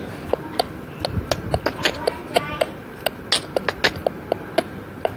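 Irregular sharp clicks and taps, several a second, with faint bits of a voice among them.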